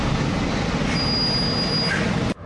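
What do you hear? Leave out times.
Road vehicle noise: an engine running with tyre and road rumble, its pitch rising and falling.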